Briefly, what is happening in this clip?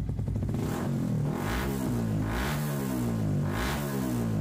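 Yamaha R15 v2's single-cylinder four-stroke engine running loud through an aftermarket Akrapovic exhaust.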